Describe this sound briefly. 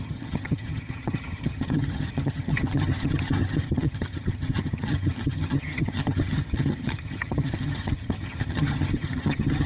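Mountain bike ridden fast down a dirt singletrack: a jumble of rattles and knocks from the bike bouncing over the bumpy trail, with low rumble.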